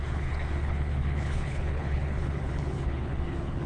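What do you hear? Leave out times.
Wind buffeting the microphone as a steady low rumble, with frogs calling.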